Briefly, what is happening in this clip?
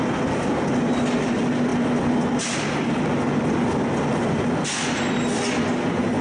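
Steady machinery noise from a steel-drum painting line, a constant humming drone.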